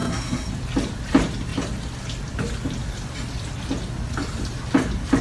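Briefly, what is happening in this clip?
Wooden spoon stirring ground beef and cauliflower rice in a frying pan as cheese melts into the sauce. It knocks and scrapes against the pan in soft, irregular taps, about ten of them.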